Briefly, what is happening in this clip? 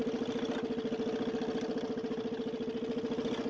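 Freightliner Cascadia's Detroit DD-series inline-six diesel idling steadily with a fast, even pulse, running with the engine noise that was traced to a broken piston.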